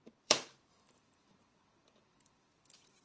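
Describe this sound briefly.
Scattered sharp clicks and taps of hard plastic and metal as a plastic wall switch is wired and handled, with a screwdriver at its terminal screws.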